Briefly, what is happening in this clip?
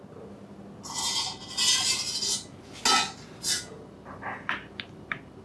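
Kitchenware being handled: two short scraping, rustling sounds.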